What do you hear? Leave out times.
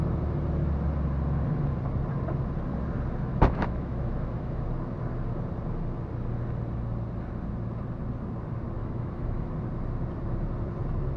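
Truck's diesel engine and road noise while driving, a steady low drone with the pitch shifting slightly as it goes.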